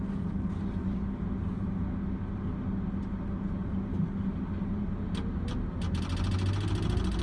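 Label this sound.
crane engine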